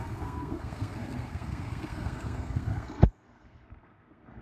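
Wind and water noise aboard a small fishing boat at sea. It ends with a sharp click a little over three seconds in, and after that the sound is much quieter.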